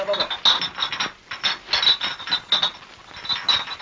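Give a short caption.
Film soundtrack.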